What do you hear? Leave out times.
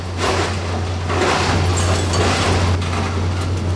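Compactor-style can and glass crusher running with a steady motor hum while its platen crushes CRT glass in the bin, giving repeated crunching and shattering.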